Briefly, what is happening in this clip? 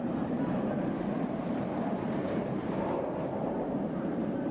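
Steel inverted roller coaster train running on its track, a loud steady rumble.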